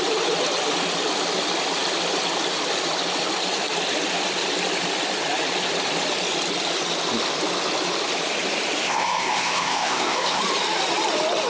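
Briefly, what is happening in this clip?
Creek water rushing steadily over a small rocky cascade.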